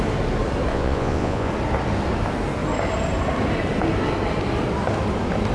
neoscenes: Strand Arcade at lunch